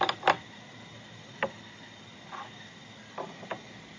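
A few light, irregular knocks and clicks: two close together at the start, one in the middle and two more near the end, over a faint steady high hum.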